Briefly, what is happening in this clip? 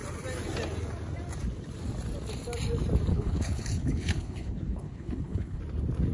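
Wind buffeting the microphone, a loud, uneven low rumble, with faint voices in the background.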